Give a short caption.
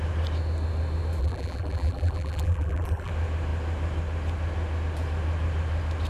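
Passenger train running slowly over station tracks, heard from aboard: a steady low rumble and hum with scattered clicks of wheels over rail joints and points.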